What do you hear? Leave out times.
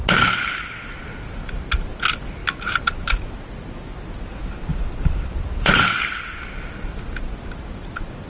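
Five rifle shots on a covered firing range, irregularly spaced, each trailing off in a short echo under the roof. Between them come many light metallic clicks and rattles of rifles being handled.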